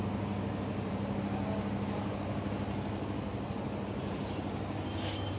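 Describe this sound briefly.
Steady low engine drone aboard a passenger river launch, an even hum that holds without change.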